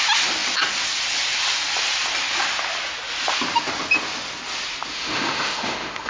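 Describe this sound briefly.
Capuchin monkeys chirping and squeaking.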